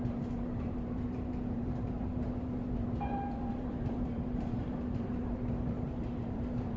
Hong-Kong::Sonar Subway, Causeway Bay Station
广东, 中华人民共和国/China